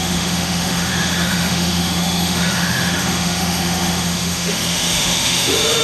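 Mazak VCN410A vertical machining center running under power: a steady machine hum with a low tone, and a higher steady whine joining near the end.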